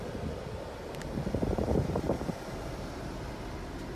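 Steady low hum inside a 2015 Jeep Grand Cherokee's cabin. For about a second in the middle there is a cluster of irregular rustling and knocking noise from handling near the microphone.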